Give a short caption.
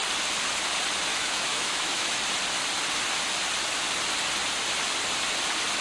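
Small waterfalls cascading over boulders in a rocky stream: a steady, even rush of splashing water.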